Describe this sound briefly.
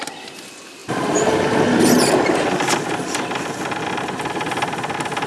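Water splashing as a fish is dipped up in a landing net beside the boat.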